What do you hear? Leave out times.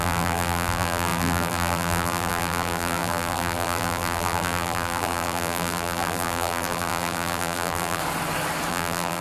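Garden birdbath fountain running, its water splashing and trickling steadily into the basin.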